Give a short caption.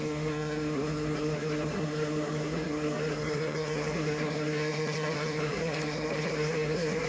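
Engines and propellers of a small twin turboprop airliner, heard from inside the cockpit as a steady drone with a strong humming tone. They run at even power while the aircraft is on the runway.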